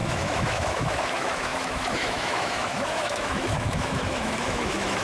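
Water rushing and splashing along the hull of a Reynolds 21 catamaran under sail, with irregular low thumps, the strongest near the start.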